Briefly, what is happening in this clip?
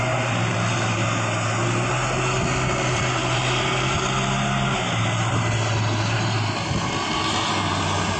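Kubota M6040SU tractor's diesel engine running steadily as a continuous low drone, its pitch shifting slightly now and then.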